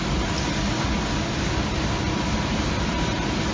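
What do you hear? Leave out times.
Artificial turf backing coating line running: a steady mechanical hum and rush from the rollers and drives, with a thin steady whine above it.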